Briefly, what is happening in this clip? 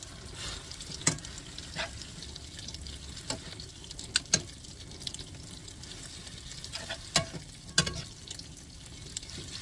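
Sweet potato stems sizzling as they are stir-fried in a wok, with frequent irregular clicks and scrapes of a metal slotted spatula and a silicone ladle against the pan.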